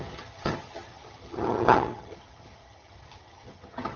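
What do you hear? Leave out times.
Kitchen handling sounds: a string of knocks and clatters from cupboard doors and a metal baking pan being handled.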